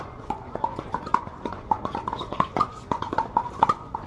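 Pickleball paddles hitting hard plastic outdoor balls (ONIX Pure 2) across many courts at once: an irregular stream of sharp pops, several a second, each with a brief ringing pitch.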